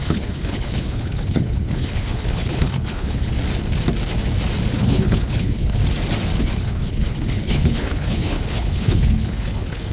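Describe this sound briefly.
Heavy rain falling in a steady, dense hiss, with a few short low thumps now and then.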